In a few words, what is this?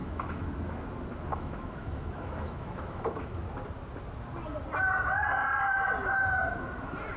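rooster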